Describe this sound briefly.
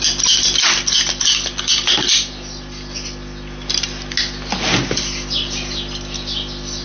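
Bursts of light clicking and metallic clatter as hand tools and cut lengths of garden hose are handled on a steel workbench, in three clusters, over a faint steady low hum.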